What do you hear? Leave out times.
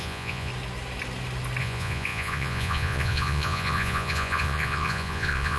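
Espresso trickling from two Flair manual lever espresso presses into glass shot glasses as both are pressed at once, over a steady low hum.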